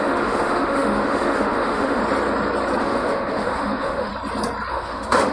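Tractor and Jawan round baler running in the field: a steady mechanical running noise with an engine hum that eases off in the second half. A single sharp clank comes about five seconds in.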